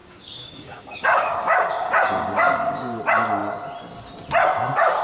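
A hunting hound baying while working wild boar: a run of loud barks about two a second starting about a second in, a short pause, then two more barks near the end.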